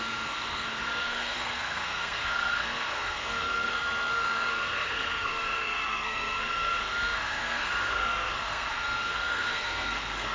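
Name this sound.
rotary polisher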